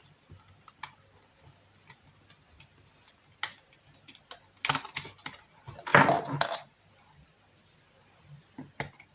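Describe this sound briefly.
Small clock-movement parts being handled and fitted on a resin clock face: a string of light clicks and taps.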